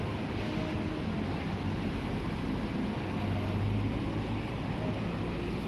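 Busy street traffic on a wet road: a tram, a diesel minibus and a double-decker bus drive past, with tyre noise and engines running. A low engine hum is strongest about three and a half seconds in, as the minibus passes.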